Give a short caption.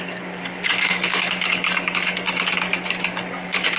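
Typing on a backlit mechanical keyboard.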